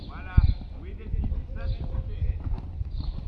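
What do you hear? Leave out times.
Horse hoofbeats on arena sand: irregular dull thuds.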